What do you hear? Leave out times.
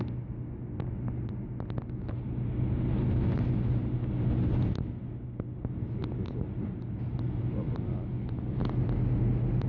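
Steady low machinery hum mixed with a truck engine running, with a few light clicks over it. The hum is noise from a neighbouring business's machines that carries far down the alley.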